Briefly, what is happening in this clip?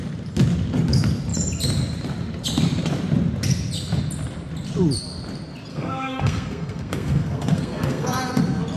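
A basketball bouncing on a hardwood gym floor as it is dribbled and passed during a game, with voices shouting from players and spectators.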